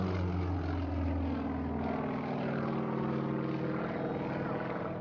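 Piston engine and propeller of an aerobatic display plane running hard as it climbs under smoke, a droning note that drops in pitch over the first two seconds, then holds steady.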